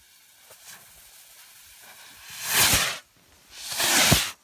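Firework rockets launching: a faint fuse sizzle, then two loud hissing whooshes about a second apart, each ending in a short pop.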